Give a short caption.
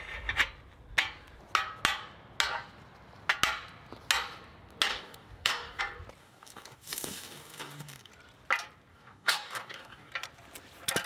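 A string of sharp metallic clinks and clanks at uneven intervals, some ringing briefly: steel fence-stretching gear, a chain-and-lever wire stretcher hooked to a stretcher bar, being worked against woven wire fence.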